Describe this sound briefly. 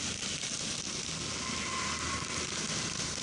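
Microace N-gauge Kintetsu 23000 series Ise-Shima Liner model train running on its track, its wheels clicking and rattling and growing louder as it approaches.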